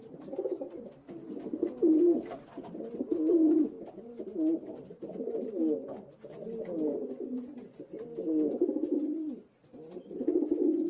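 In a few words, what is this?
pigeon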